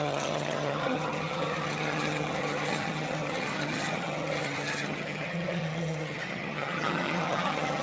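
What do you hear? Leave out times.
IMSA sports racing cars going past at speed on the front straight, one after another. Each engine note falls in pitch as the car passes, over a steady background of engines out on the circuit.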